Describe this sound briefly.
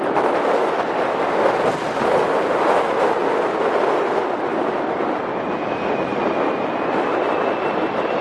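Twin-turbofan Embraer E-Jet airliner (GE CF34 engines) on final approach.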